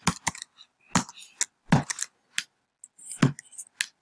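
Typing on a computer keyboard: about ten sharp keystrokes at an irregular pace, with short pauses between them.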